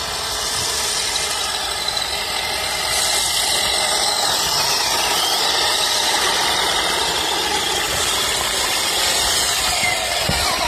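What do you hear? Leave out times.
Radio-controlled Axial SCX10 crawler driving through shallow water on ice: a steady hiss of water spray off the tyres together with the whine of its electric motor and gears.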